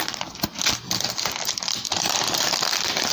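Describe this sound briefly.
Plastic packaging, a padded bubble mailer and a zip-lock poly bag, being handled and opened.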